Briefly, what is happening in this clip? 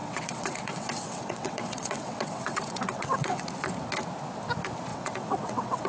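Chickens pecking at food on a framed mirror lying flat: many quick, irregular beak taps on the glass and frame.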